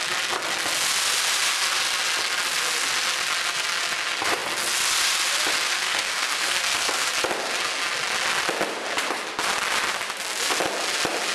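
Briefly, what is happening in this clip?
Castillo fireworks going off: rockets rising with a loud hiss in repeated waves, mixed with crackling and sharp pops.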